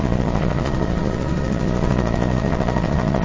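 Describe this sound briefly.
Helicopter in steady flight: constant rotor and engine noise with a rapid beat of the blades under a steady high whine.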